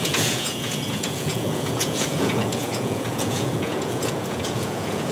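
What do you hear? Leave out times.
Small narrow-gauge steam tank locomotive, a 600 mm LOWA BN2T, moving off slowly.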